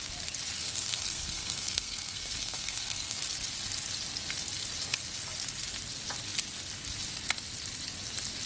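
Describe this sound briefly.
Masala-coated seer fish steak sizzling in hot oil in a frying pan.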